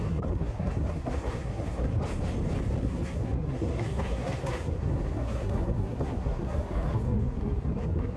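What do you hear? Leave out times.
Mumbai suburban local train running: a loud, steady rumble and clatter of wheels on the rails.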